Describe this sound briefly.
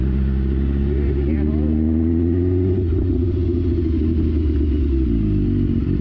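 BMW S1000RR inline-four motorcycle engine running under way at low road speed. The revs rise and fall a few times as the rider opens and closes the throttle.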